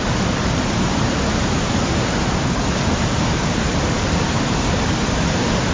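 Monsoon-swollen Himalayan mountain river in flood, rushing and churning over boulders: a steady, even roar of whitewater.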